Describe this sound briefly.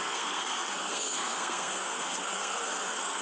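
Steady hiss of background street noise picked up by a police body-worn camera's microphone.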